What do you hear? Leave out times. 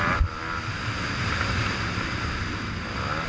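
Motocross dirt bike engine revving up and falling back over and over as the rider accelerates, shifts and rolls off around the track, heard from the rider's helmet.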